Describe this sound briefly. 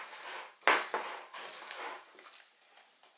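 Flexible spatula scraping and folding thick macaron batter in a bowl, mixing in cocoa powder.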